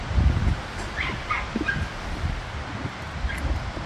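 A dog barking and yipping faintly, a few short calls about a second in, over a low rumble of wind on the microphone.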